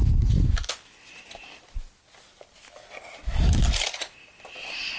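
Handling noise of a soft carrying case: two dull thumps with rustling, one at the start and one a little past halfway, a sharp click about a second in, and a faint sliding rustle near the end as a Convergent Workslate portable computer is drawn out of the case.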